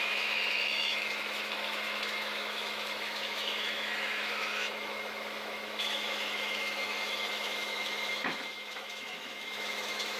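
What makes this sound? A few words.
machine motor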